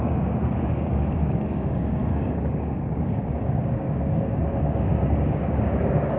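Highway traffic going past: a steady rumble of vehicle engines and tyres. A small goods truck's engine grows louder as it approaches in the last couple of seconds.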